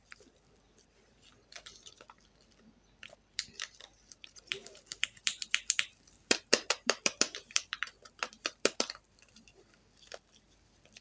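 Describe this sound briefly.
Candy packaging handled by hands.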